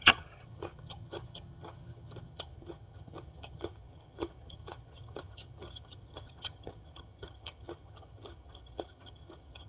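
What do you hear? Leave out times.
A person chewing crunchy toasted rice crackers (bánh đa) with green mango and shrimp salad: a continuous run of small, irregular crunching crackles.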